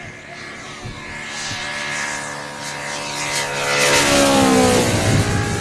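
Giant-scale radio-controlled model airplane's engine and propeller making a low, fast pass: the sound builds, is loudest about four and a half seconds in, and the pitch drops sharply as the plane goes by.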